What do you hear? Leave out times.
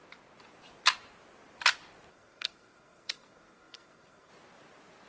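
A few sharp pops and clicks over a faint steady hiss.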